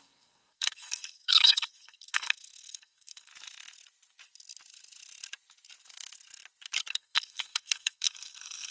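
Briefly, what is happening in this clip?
Handling noise from a benchtop multimeter's plastic and metal case being moved on a bench.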